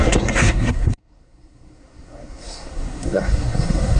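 Wind buffeting the microphone, with a few sharp knocks, cut off abruptly about a second in; after a moment of near silence, faint outdoor wind noise fades gradually back up.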